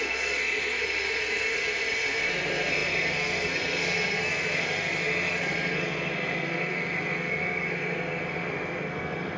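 Saw-blade cutting head of an AKM2060D CNC router spinning at speed with a steady high whine. A lower steady hum joins about two seconds in.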